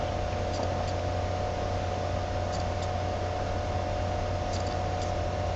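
Steady low hum and hiss of the recording's background noise between narration lines, with a few faint short ticks scattered through it.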